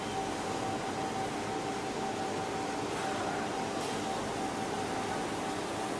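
Environmental test chamber housing a sweating guarded hotplate, its air-handling and cooling machinery running: a steady hum and rush of air with a constant mid-pitched whine, and a few faint ticks.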